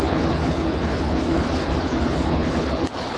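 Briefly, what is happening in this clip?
Ferry's engine drone.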